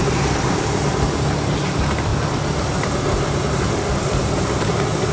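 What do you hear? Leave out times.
A steady mechanical drone with a constant low hum, unchanging throughout.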